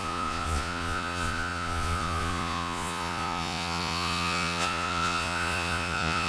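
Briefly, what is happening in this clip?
A siren wailing.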